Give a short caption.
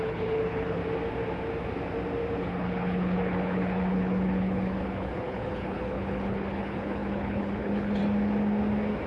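Airliner turbofan engines running.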